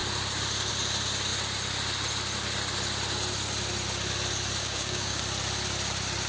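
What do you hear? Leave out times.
Fiat 480 tractor's three-cylinder diesel engine running steadily under load while its front-mounted reaper cuts a standing fodder crop, with a steady high-pitched buzz from the cutter bar over the low engine hum.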